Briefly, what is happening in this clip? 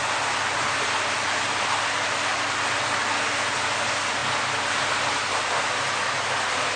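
Steady rush of running or splashing water, even throughout, with a faint low hum beneath it.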